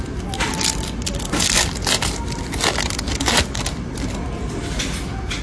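Foil Pokémon card booster pack crinkling as it is handled and torn open, in a run of short, sharp crackles over about three seconds.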